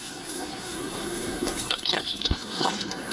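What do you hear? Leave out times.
A pug mouthing a liver treat on a tile floor.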